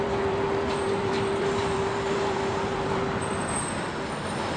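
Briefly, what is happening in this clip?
Busy street traffic with electric trolleybuses stopping and moving off.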